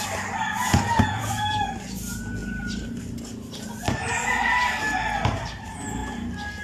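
A rooster crowing twice, each crow about two seconds long, with a few sharp knocks of a basketball bouncing on the concrete court.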